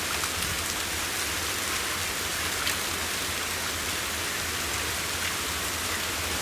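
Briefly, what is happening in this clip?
Muddy pond water being stirred and splashed by hands groping for fish.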